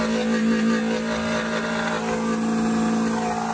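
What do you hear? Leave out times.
Volkswagen Golf Mk1's engine revved hard in four quick blips.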